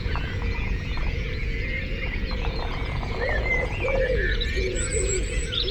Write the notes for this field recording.
Recorded overnight on the 5-6th June as an experiment by hanging the microphone rig out of the dormer window facing east towards the back garden. The mics are flat against the roof tiles which seems to enhance the stereo separation and maybe even a certain amount of boundary effect. The fox at the beginning has an echo I have not heard before, probably from the side of the Malvern Hills. The many jets are because of an international flight line a few miles south in Gloucestershire and is unusually busy possibly because of relaxed Covid restrictions in the UK. The cuckoo is the first I have heard for a few years. The ducks are 14 chicks, now almost fledged and ready to fly on our pond. This is the second year Mallard have nested here. This section of the overnight recording starts at 4.05am and on this day 77 years ago my Uncle Hubert was preparing to go ashore at Arromanches. I wonder what sounds he would have heard.